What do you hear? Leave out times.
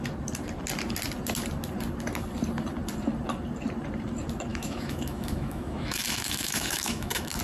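Thin plastic snack wrappers being torn open and crinkled by hand.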